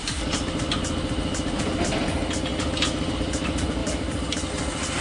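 A power ratchet running steadily as it turns out a brake caliper bracket bolt. It starts about half a second in.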